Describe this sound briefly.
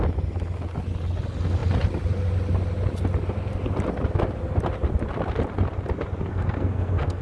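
Wind buffeting the microphone.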